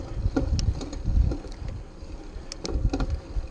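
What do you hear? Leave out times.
Mountain bike rolling along a dirt singletrack: a low, uneven rumble of knobby tyres on the trail and wind on the microphone, with scattered rattles and clicks from the bike over bumps.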